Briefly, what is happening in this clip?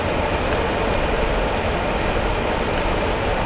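Hummer H3 driving at steady speed: a continuous low engine and road drone with the hiss of tyres on wet asphalt and wind noise, unchanging throughout.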